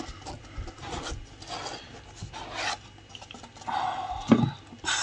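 Cardboard box lid being worked off its base, cardboard rubbing and scraping on cardboard, with a sharp tap right at the start and a louder rub about four seconds in.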